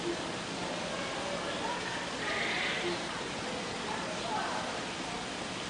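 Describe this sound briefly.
Steady rushing background ambience of a busy indoor conservatory, with faint, indistinct voices.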